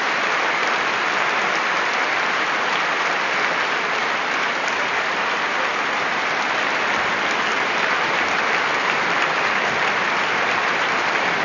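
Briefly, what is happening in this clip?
Large concert audience applauding, a dense, steady clapping from a full hall that holds level throughout.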